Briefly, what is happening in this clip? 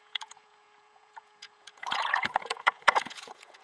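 Underwater recording: irregular bursts of bubbling, gurgling water noise over a faint steady hum.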